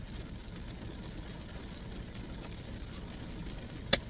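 Steady low rumble with a faint hiss: background noise inside a car's cabin, with no sudden sounds.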